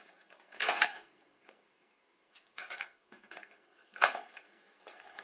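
Metal clicks and clunks of a deadbolt's halves being lined up and pushed together through a wooden board: a cluster of clicks about half a second in, a sharp click a little past the middle, and fainter ticks between.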